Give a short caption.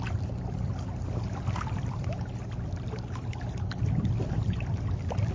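Small lake waves lapping and trickling around a wading angler's legs, with many scattered light ticks.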